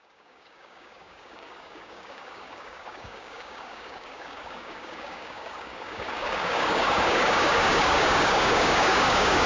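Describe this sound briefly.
Steady rush of falling, splashing water from pool waterfalls and a spa spillover.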